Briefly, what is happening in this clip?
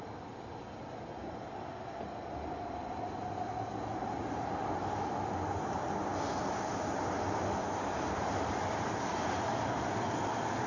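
Singapore MRT train running through a tunnel, heard from inside the carriage: a steady rumble and rail noise with a hum on top.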